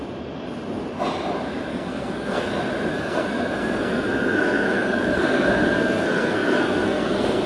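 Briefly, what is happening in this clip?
Oslo Metro MX3000 train running past an underground station platform.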